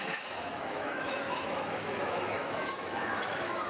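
Crowded restaurant dining room: many overlapping voices chattering, with dishes and cutlery clinking now and then.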